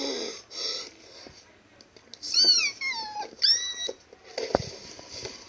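A voice making breathy huffs, then a few high, squeaky whimpering cries that slide down in pitch, with a single sharp knock about four and a half seconds in.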